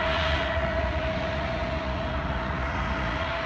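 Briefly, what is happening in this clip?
Jet airliner engine noise.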